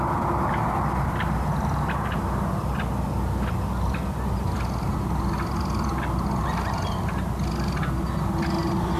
Lone Pine, CA, USA - Sunset Chorus of Birds on Diaz Lake
Metabolic Studio Sonic Division Archives:
Sunset Chorus of Birds on Diaz Lake. Includes ambient traffic noise from highway 395. Recorded on Zoom H4N